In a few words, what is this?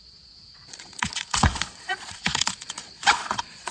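bamboo shoot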